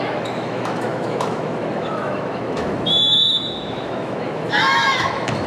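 A volleyball served and played in a gym: several sharp ball hits and a couple of high sneaker squeaks on the hardwood floor, over the steady chatter of spectators.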